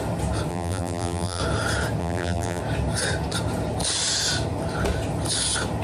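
Steady low room hum, with a few short hissy breaths and rustles of hands and clothing from a person signing; the clearest puffs come about three and a half and five and a half seconds in.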